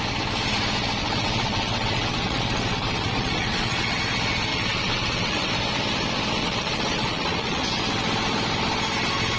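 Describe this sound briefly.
Sawmill band saw ripping wadang timber beams, driven by a diesel engine running steadily, with a dense, even cutting noise over a rapid low engine pulse.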